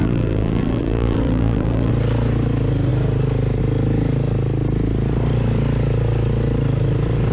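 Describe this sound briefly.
KTM dirt bike engine running under load on a rocky single-track climb, the revs rising and falling with the throttle.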